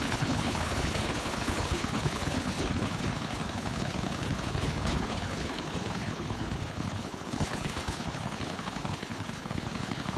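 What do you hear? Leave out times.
Many machine guns firing at once.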